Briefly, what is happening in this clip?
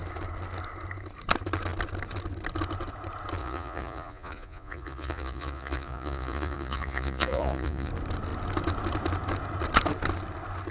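Mountain bike rolling fast over a dirt trail: steady tyre rumble and wind noise, with the bike and camera mount rattling and clicking over the bumps and a couple of sharper knocks.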